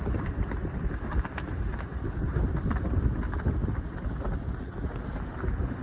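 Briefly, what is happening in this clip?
Wind buffeting the microphone as a low rumble over the steady rush and splash of water along a Sabre 34 sailboat's hull, sailing upwind.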